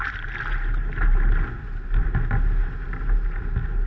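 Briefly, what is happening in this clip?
Breaking surf and whitewater rushing and splashing around the bow of a sea kayak, picked up close by a deck-mounted camera, with a heavy low rumble of wind and water buffeting the microphone.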